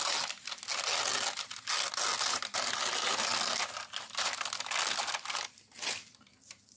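Sheets of thin collage paper rustling and crinkling as they are handled and torn by hand, with ragged tearing; it stops about six seconds in.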